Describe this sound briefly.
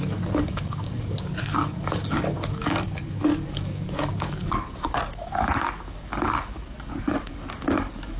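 Wet sawn chalk being bitten and chewed close to the microphone: a run of irregular sharp crunches and wet chewing.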